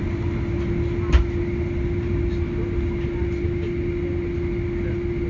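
Cabin noise inside a Boeing 767-300ER taxiing: the steady rumble of the jet engines at idle and the cabin air, with an unbroken hum at one pitch. A single sharp click about a second in.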